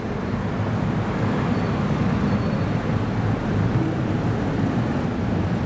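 Steady city street traffic: several car engines running at low speed with tyre and road noise, and no distinct revving.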